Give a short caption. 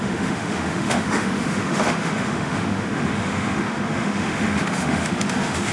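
Freight train of covered coil steel cars rolling past a grade crossing: a steady rumble of wheels on rail.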